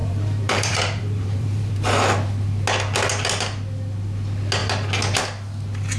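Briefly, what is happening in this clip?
Light metallic clicks and a brief scrape as steel governor weights for a Delphi DP200 diesel injection pump are fitted one by one into their cage on a steel workbench. The clicks come in several short runs, over a steady low hum.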